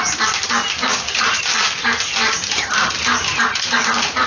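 Dried corn kernels being shelled off the cob by hand, crackling and rattling into a woven basket in quick, even strokes, about three a second.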